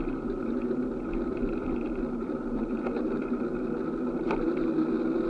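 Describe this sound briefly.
Steady city traffic and road noise heard from a moving bicycle, with a few sharp clicks and rattles scattered through it.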